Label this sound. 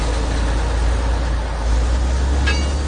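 truck engine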